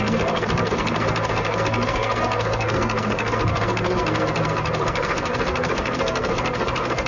Dorfstraße, Rheinsberg, Deutschland - Treckertreffen Zechow 2022
Treckertreffen Zechow 2022